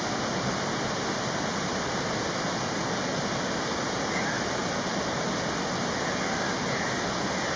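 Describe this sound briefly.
Steady rushing of running water, an even noise with no change.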